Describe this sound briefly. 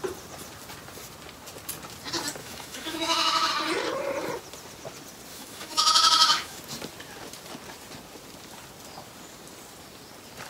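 Zwartbles lambs bleating: four wavering calls.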